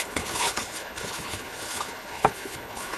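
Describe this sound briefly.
Red cardstock box being folded and handled, its paper rustling and rubbing softly.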